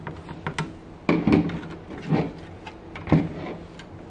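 Small clicks of a screwdriver driving screws into a circuit board on a plastic garage door opener faceplate. Then come three louder knocks about a second apart as the plastic faceplate and tools are handled and set down on a table.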